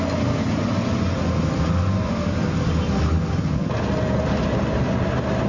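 Diesel engine of a motor grader working a gravel road, running steadily and mostly low-pitched; the sound shifts about three and a half seconds in.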